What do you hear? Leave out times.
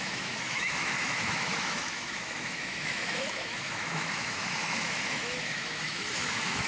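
Small waves washing on a lakeshore: a steady wash of water.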